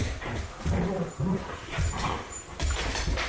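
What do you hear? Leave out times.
Two year-old wolf-dog mixes (a timber wolf–malamute mix and a Rottweiler–timber wolf mix) play-fighting, with short low dog vocalizations, scuffling and knocks of paws and bodies on the wooden floor.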